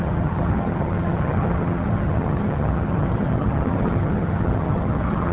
Soundscapes > Nature
040 BOTANICO AMBIENT BIRDS CITY 3
city, birds